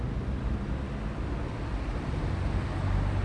Hügelstraße, Dornbusch, Frankfurt am Main, Deutschland - Hügelstraße 115, Frankfurt/Main - traffic at night
Hügelstraße 115, Frankfurt/Main - traffic at night. Recorded from window. [I used the Hi-MD-recorder Sony MZ-NH900 with external microphone Beyerdynamic MCE 82]